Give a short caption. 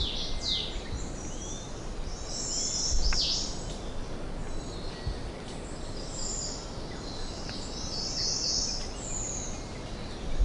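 Japanese robin (Larvivora akahige) singing: short, high trilled phrases.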